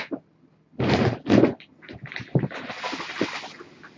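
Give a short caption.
Kittens brushing and bumping against the camera and its microphone: a few knocks and scrapes.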